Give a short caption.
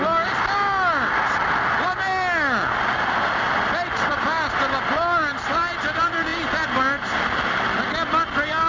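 Hockey arena crowd cheering steadily after a home-team goal, with many pitched calls that rise and fall through the din. The sound is heard as old TV broadcast audio.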